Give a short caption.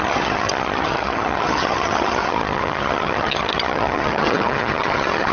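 Steady rush of river water running over a shallow run.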